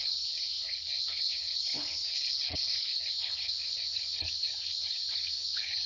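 Night chorus of crickets and frogs at a lagoon edge: a steady high insect trill with a quick, even pulsing beneath it, unbroken throughout.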